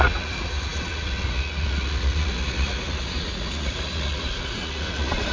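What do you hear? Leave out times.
CSX freight train of open hopper and gondola cars rolling past: a steady rumble of wheels on rail.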